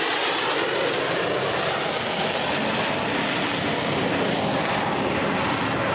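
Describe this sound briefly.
Dassault Rafale fighter's twin M88 turbofan engines in a low, slow pass close overhead.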